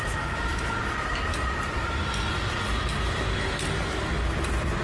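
Outdoor city street ambience: a steady low rumble of distant traffic, with a few scattered light clicks.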